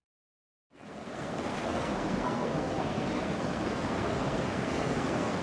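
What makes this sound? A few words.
ocean waves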